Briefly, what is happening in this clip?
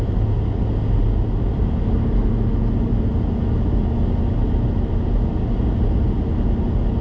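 Steady low rumble of a car's engine and tyres on the road, heard from inside the cabin while driving.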